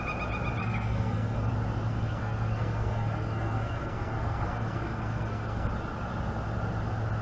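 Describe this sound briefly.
A steady low rumble that swells and eases throughout.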